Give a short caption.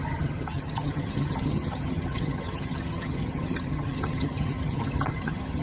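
Hands kneading ground meat and green onion in a glass bowl.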